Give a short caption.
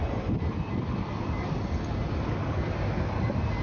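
Loud, steady outdoor rumble, with wind buffeting the microphone over general crowd and traffic noise.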